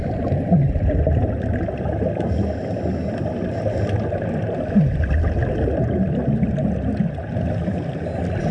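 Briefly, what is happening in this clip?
Muffled underwater rumble and gurgling of scuba divers' exhaled regulator bubbles, heard through the camera underwater.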